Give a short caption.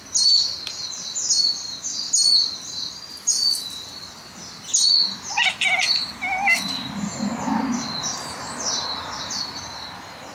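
Small birds chirping and calling in quick, repeated series.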